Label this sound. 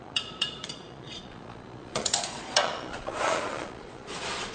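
glass clinking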